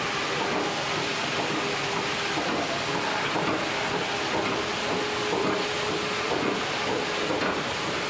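Sawmill log-handling chain conveyors running: a steady hiss and hum with irregular mechanical clattering.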